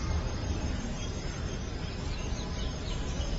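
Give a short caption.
Outdoor ambience.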